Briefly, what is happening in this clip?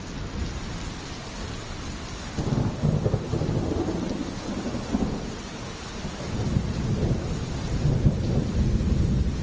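Steady rain with distant thunder rumbling in several long rolls.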